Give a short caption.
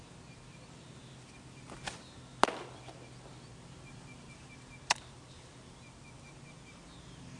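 Baseball pitches popping into a leather catcher's mitt.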